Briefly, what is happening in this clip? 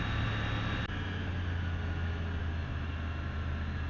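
Rotax 912 iS Sport flat-four aircraft engine heard from inside the cockpit, being throttled back in steps on approach.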